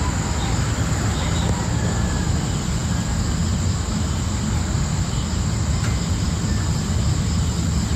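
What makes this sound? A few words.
crickets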